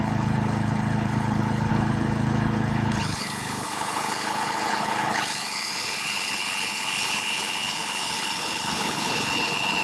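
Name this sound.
polisher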